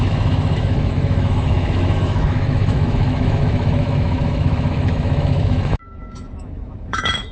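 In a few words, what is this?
engine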